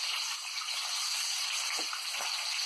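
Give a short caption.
Green chillies deep-frying in hot oil on high heat: a steady sizzle with a few small crackles.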